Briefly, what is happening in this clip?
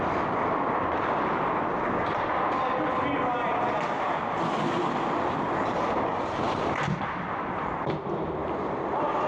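Ice hockey rink during play.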